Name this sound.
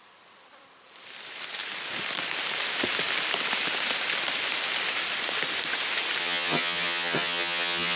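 rain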